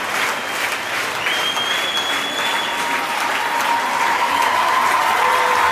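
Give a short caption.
Audience applauding and cheering in a large sports hall.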